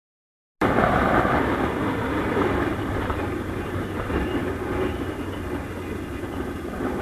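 1999 Honda CB500S parallel-twin engine running steadily on the move, mixed with wind and road noise on a helmet-mounted microphone; it starts abruptly about half a second in.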